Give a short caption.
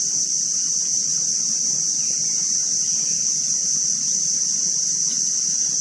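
Steady, high-pitched insect chorus, with a few faint chirps and soft knocks.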